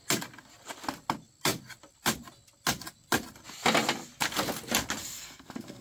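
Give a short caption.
Machete hacking at a green bamboo pole resting on a wooden block.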